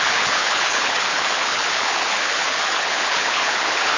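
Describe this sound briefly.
Heavy tropical thunderstorm rain falling steadily, quite loud, with no thunder clap standing out.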